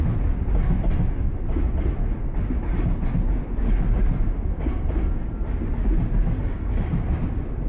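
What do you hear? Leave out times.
Freight train of container flat wagons rolling past: a steady low rumble with irregular knocks from the wheels running over rail joints.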